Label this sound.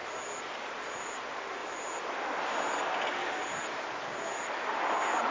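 ambient noise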